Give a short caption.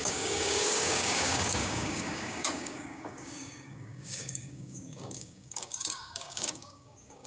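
Irregular metallic clicks and clinks of needle-nose locking pliers working a truck battery's terminal clamp loose.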